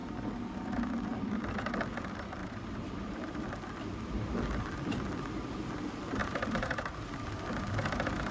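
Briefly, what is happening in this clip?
Hong Kong double-decker tram running along the street, heard from on board.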